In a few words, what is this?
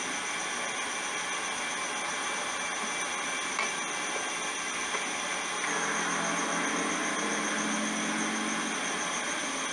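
background noise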